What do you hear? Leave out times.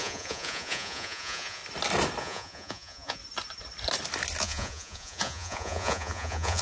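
Irregular crackling and snapping of cabbage leaves and stems being cut and stripped at harvest.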